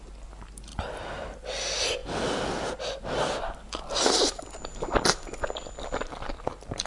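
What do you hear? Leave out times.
Close-miked chewing and slurping of noodles: wet mouth sounds with several sharp slurps as strands are sucked in.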